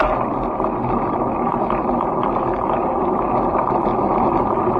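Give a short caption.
Rolling ride noise from a moving vehicle carrying the camera.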